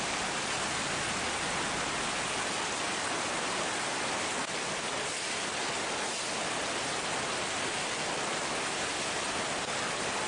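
Heavy rain pouring onto a wet paved street: a dense, steady hiss of downpour.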